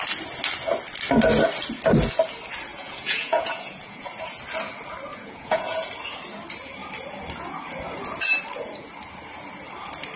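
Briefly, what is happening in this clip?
Omelette sizzling in hot oil in a frying pan while a spatula scrapes and knocks against the pan, breaking up and turning it.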